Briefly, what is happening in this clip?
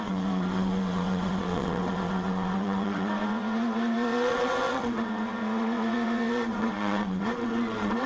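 Alfa Romeo Giulia GTAm Group 5 race car's four-cylinder 2.0-litre engine heard from inside the cockpit, driven flat out on track.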